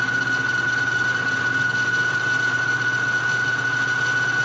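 Grizzly G0776 lathe running with the power feed engaged, boring out a worn cast iron pulley: a steady high whine over a low hum.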